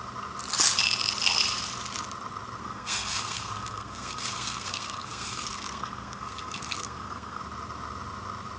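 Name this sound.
pouring rice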